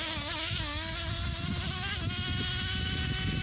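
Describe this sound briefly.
Traxxas Revo's small nitro engine at high revs with a high buzzing whine.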